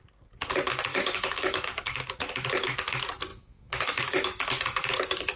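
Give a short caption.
Fast, continuous typing on a modded RK61 60% mechanical keyboard, dampened with a tape mod, band-aid and clipped stabilizers and a case filled with toilet paper.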